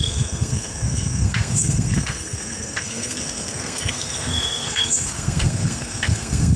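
Bicycle riding along a paved road: an uneven low rumble of wind and tyre noise with scattered clicks and rattles, over a steady high chirring of crickets.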